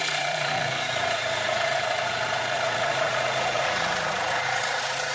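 Restored shop-made electric sabre saw (jigsaw) running steadily on a test run. Its motor gives a steady hum and whine, and the whine rises to speed in the first moment after switch-on.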